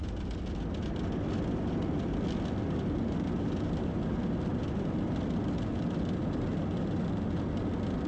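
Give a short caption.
Cabin noise of an Airbus A320-family jet on its landing roll.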